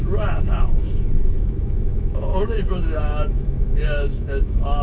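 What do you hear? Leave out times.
Steady low drone of a running vehicle, with a person talking over it.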